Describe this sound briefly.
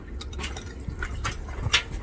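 Footsteps crunching in packed snow.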